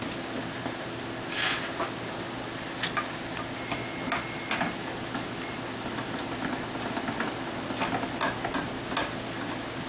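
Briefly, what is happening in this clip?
Small metallic clicks and ticks of a T10 hexagon screwdriver working screws out of a CD mechanism's mounting.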